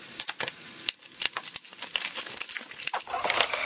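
Clear plastic packaging crackling and crinkling as it is opened by hand, many small sharp crackles. About three seconds in it turns into a denser, continuous rustle as the plastic tray slides out of its plastic sleeve.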